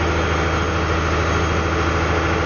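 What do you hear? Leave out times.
A boat's engine running steadily while the boat is under way at sea: a continuous, even low drone.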